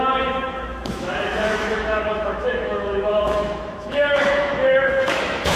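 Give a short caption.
Hockey stick striking a puck on ice in a reverberant rink.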